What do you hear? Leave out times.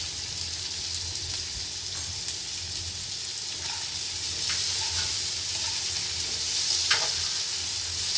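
Vegetables and rice frying in hot oil in a wok-style pan, a steady sizzle. A slotted spatula stirring through them gives a few sharp clicks and scrapes against the pan.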